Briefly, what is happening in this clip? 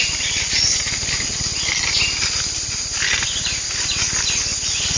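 Natural ambience with no speech: insects keep up a steady high hum while birds chirp in short calls throughout.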